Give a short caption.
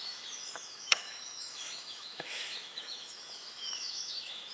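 Forest birdsong: several small birds chirping and twittering in quick, high, overlapping calls. Three sharp clicks cut through.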